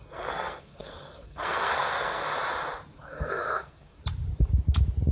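A person tasting hot seblak broth, blowing and slurping in several breathy bursts; the longest runs about a second and a half, starting near the middle. Soft low knocks near the end.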